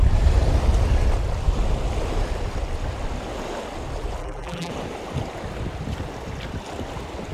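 Small wind-driven waves washing onto a rocky lakeshore, with gusty wind buffeting the microphone as a low rumble.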